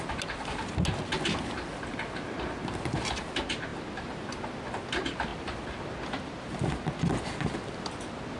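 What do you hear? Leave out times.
Irregular soft taps, scratches and fabric rustles as a tabby kitten paws and tugs at a bedsheet, with a few louder knocks scattered through.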